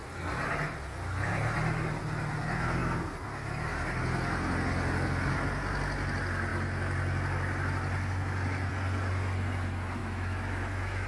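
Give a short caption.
Boat engines running hard under load, pushing against the current through a sluice gate, over the constant rush of water pouring through the gate.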